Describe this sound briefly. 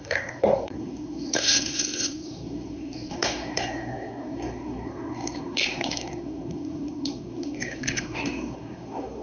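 Rolled oats scooped and poured into a plastic blender cup, heard as two short rattling pours, among scattered clicks and knocks of measuring cups and utensils against the cup.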